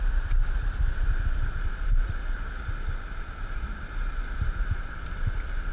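Wind buffeting the camera microphone in uneven low rumbles, over a steady rush of running river water.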